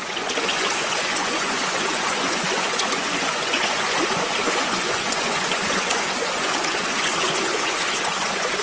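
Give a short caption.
Water running steadily in a stream.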